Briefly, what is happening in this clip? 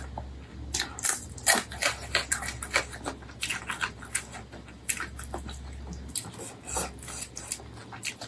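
Close-miked wet chewing, lip smacks and sucking sounds of someone eating saucy spicy pork leg curry, many quick, irregular smacks one after another.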